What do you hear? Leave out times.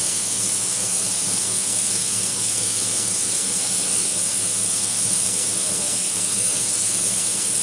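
Snap-ring deburring machine running, an abrasive bar grinding the slotted rim of a spinning metal drum: a steady high hiss over a low motor hum.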